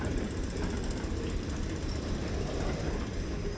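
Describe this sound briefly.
Wind rumbling on the microphone.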